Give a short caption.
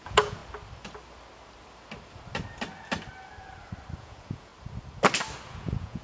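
Pneumatic nail gun fed by an air hose, firing nails into rough-sawn wooden trim boards: a series of sharp shots at irregular intervals, some in quick pairs.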